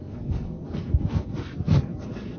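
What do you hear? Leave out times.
Fabric bedding rustling: a sleeping bag and pillow scraping and shuffling in irregular surges as someone shifts around in bed.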